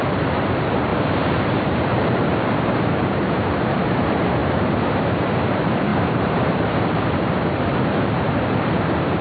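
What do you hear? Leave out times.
Loud, steady roar of heavy white-water rapids, an unbroken rushing of water.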